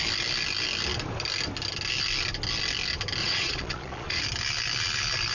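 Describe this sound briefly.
Trolling reel being cranked steadily against a hooked striped bass, its gears whirring and clicking, over a low steady rumble.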